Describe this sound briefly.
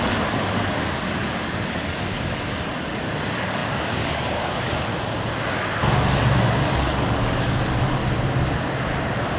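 Road traffic on a wet road: a steady hiss of tyres on rain-soaked asphalt that swells and fades as cars pass.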